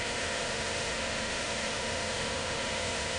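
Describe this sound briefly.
A power tool running steadily.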